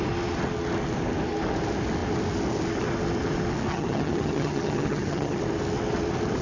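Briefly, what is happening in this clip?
KTM Duke 250's single-cylinder engine running steadily under way, with wind rushing over the camera microphone.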